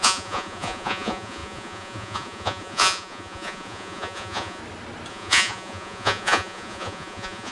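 Plastic snap-fit clips of an LED flashlight's housing clicking as the two shell halves are pried apart. About half a dozen sharp clicks, the loudest about three seconds in and another about five and a half seconds in.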